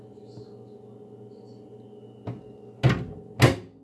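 A steady low hum, with a light knock about two and a half seconds in, then two louder dull knocks about half a second apart.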